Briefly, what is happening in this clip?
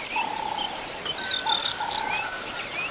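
Bushveld ambience.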